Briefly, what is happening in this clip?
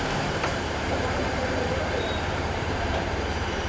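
Steady mechanical hum of a uPVC double-head profile cutting machine running, with a few clicks.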